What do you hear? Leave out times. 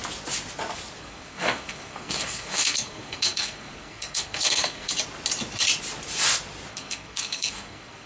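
Small metal parts and hand tools clicking and rattling as the front axle of a large RC monster truck is assembled. The light clicks are irregular and busiest in the first two thirds.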